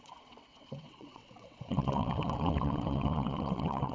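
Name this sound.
scuba regulator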